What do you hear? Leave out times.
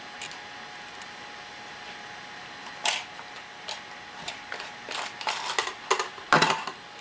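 Plastic handling noises from a PET-bottle BB loader: scattered clicks, taps and knocks as the bottle, its cap and its tube are turned over and set on a desk.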